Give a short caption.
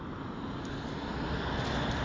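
Steady rumble of road traffic and wind on the microphone while a cast net is thrown and lands on the water.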